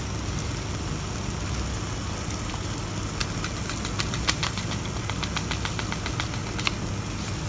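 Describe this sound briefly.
Black pepper being ground from a pepper mill.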